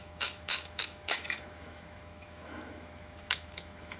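Sharp clicks and taps from a metal Olight Baton 4 flashlight being unscrewed and its battery taken out. There are about six quick clicks in the first second and a half, then two more near the end.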